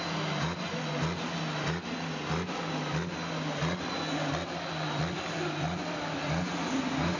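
Modified pulling tractor's engine running at low revs as the tractor drives slowly across the dirt, a steady low drone with a regular lope roughly twice a second.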